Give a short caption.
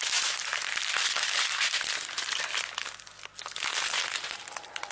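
Small plastic bags of diamond-painting drills crinkling and rustling as they are handled: a continuous crackle of thin plastic.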